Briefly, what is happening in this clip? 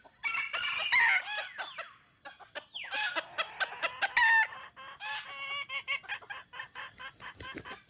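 Free-range chickens clucking in quick runs of repeated calls.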